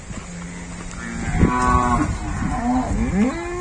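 Cattle mooing in a pen: several calls overlapping, one low and held, others higher and rising in pitch, growing louder toward the end.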